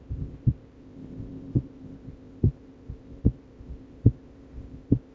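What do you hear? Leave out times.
A person's heartbeat.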